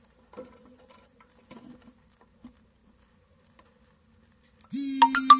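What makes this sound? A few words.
buzz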